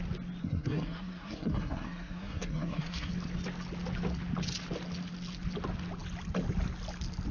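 Choppy lake water lapping and slapping against a bass boat's hull in irregular knocks, over a steady low hum, with some wind on the microphone. A brief brighter splash comes about four and a half seconds in.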